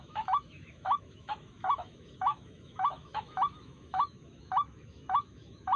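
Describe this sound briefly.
White-breasted waterhen calling.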